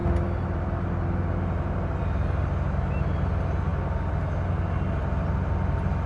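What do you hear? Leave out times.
SANY forestry excavator with a harvesting head.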